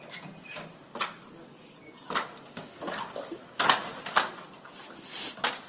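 Swim fins slapping on a hard hallway floor with each step: a handful of sharp, uneven slaps about a second apart, the loudest about four seconds in.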